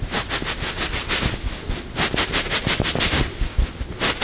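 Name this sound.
tapping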